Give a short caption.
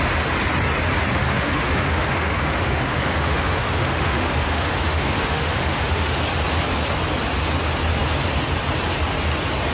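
Woodhams Creek running high and muddy, pouring out of a concrete culvert and rushing down over rocks: a loud, steady rush of white water.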